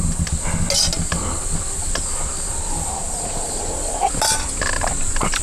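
Metal utensils clinking against a pot and dishes, with a few sharp clicks, over a steady high chirring of crickets. A short falling vocal exclamation comes at the very end.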